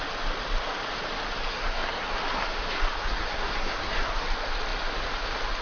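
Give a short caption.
Mountain stream rushing steadily, a loud, even wash of water noise.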